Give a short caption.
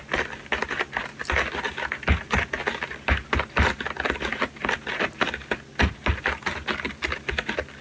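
A cat scratching a corrugated cardboard scratching pad with her front claws.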